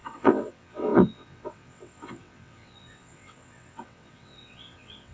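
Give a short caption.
A few sharp knocks and clunks of a fishing rod being handled in a wooden boat.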